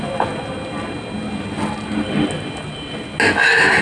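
A short, loud sniff near the end, taking in the smell of a bowl of freshly cooked pulao. Before it there is only faint room noise, with a light click about half a second in.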